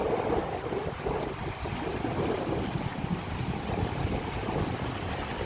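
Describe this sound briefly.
Small waves breaking and washing up over the sand in the shallows, a steady surf wash that swells slightly as each wave comes in. Wind buffets the microphone throughout.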